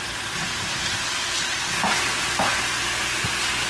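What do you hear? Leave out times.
Food sizzling in a frying pan, a steady hiss.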